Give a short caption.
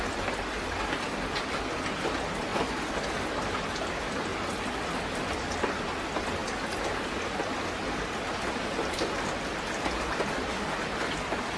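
Steady rain falling, an even hiss with many separate drops ticking through it.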